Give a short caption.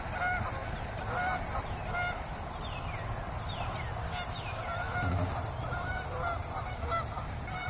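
Canada geese honking over and over.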